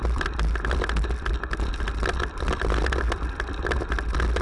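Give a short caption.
Mountain bike descending a rough dirt trail, heard through an action camera: steady rumble and wind buffeting on the microphone, with constant rattling knocks as the bike jolts over the ground.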